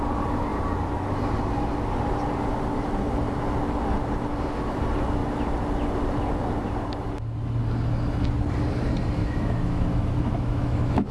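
Honey bees buzzing around an opened hive in a steady, loud drone held at one pitch, with a couple of brief dropouts and clicks near the end.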